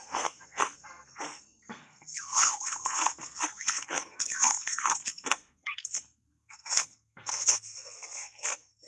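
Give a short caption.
Refrozen ice chunks coated in matcha powder being bitten and chewed close to a lapel mic.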